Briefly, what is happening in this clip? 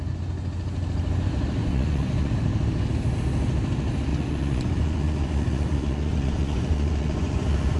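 Tour boat's engine running steadily with a low hum, heard from on board.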